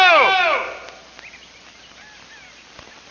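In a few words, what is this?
horse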